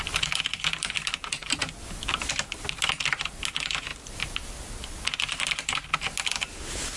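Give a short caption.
Typing on a mechanical keyboard with brown tactile switches: runs of quick keystroke clicks, broken by a few short pauses.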